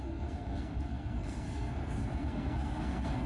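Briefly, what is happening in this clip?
Train approaching on the railway line, its low rumble growing steadily louder.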